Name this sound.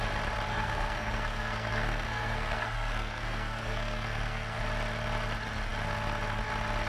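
kart engine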